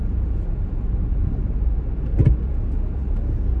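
Car running, heard from inside the cabin as a steady low rumble, with a single short knock about two and a half seconds in.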